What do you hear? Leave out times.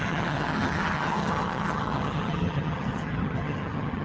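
Road traffic passing: two vehicles go by, their noise swelling and fading.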